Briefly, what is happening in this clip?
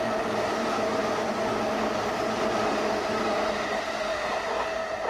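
An E233 series electric commuter train runs through the station at speed without stopping. Its running noise.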